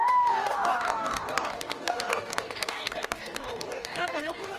Osaka, National Art Museum forecourt - conjurers
two conjurers performing and entertaining kids in front of National Art Museum and Museum of Technology.
近畿 (Kinki Region), 日本 (Japan), 31 March 2013, 15:54